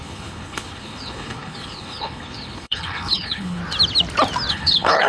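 Hens clucking, with two loud, rough squawks in the second half, over a steady run of rapid high chirps that grows busier about halfway through.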